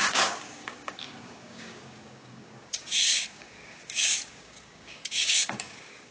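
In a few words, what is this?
vegetable peeler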